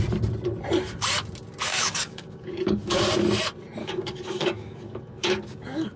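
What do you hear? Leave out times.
Cordless drill-driver backing screws out of a camper roof vent's plastic trim ring. It runs in repeated short bursts, each a motor whine that rises in pitch as it spins up, with small clicks of the screws and trim between bursts.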